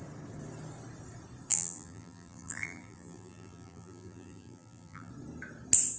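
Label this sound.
nail nipper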